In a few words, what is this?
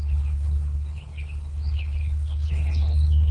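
songbird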